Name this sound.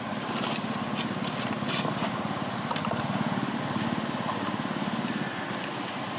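ambience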